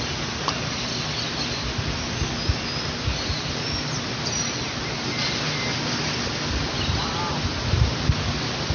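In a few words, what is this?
outdoor ambience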